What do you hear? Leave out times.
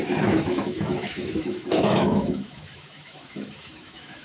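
Onions and spices sizzling in hot oil in a steel karahi, the masala being fried as the first stage of a beef curry, with a wooden spatula stirring.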